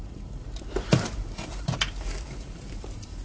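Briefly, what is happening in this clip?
Wood fire burning in a rock cave fireplace: a steady low rumble with frequent crackles and pops.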